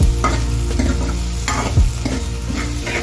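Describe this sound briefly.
Chopped onions sizzling as they fry in hot oil in a steel kadhai, with a steel ladle scraping and clinking against the pan as they are stirred.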